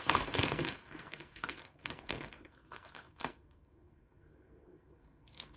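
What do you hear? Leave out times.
Plastic snack wrappers crinkling and tearing as Pocky packets are opened, with the thin biscuit sticks clinking against a glass jar that has a metal screw lid. The handling comes in several bursts.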